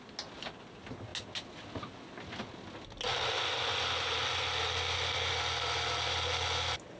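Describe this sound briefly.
Light clicks and knocks as a bullet-style personal blender cup is handled and set on its base.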